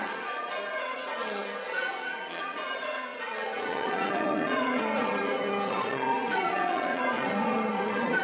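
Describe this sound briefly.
Church tower bells rung in changes, a continuous run of overlapping bell strokes in shifting order.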